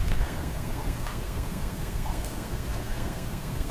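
A few faint, scattered ticks from a computer mouse over a low steady background hum.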